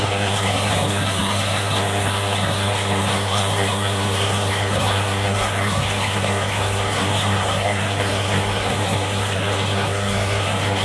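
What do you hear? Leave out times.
Submerged aquarium filter running in a tub of water: a steady bubbling, splashing water sound over a constant low hum.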